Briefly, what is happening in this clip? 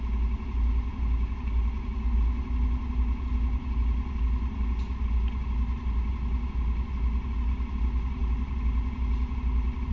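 Side-by-side UTV engine running steadily at a low idle.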